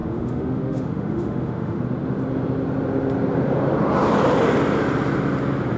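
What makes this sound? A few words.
traffic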